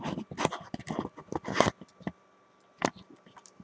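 Rustling and knocking handling noise as the woman wearing a boned shapewear vest turns and pulls it straight close to the microphone: a dense run of rustles and knocks over the first two seconds, then a few separate clicks.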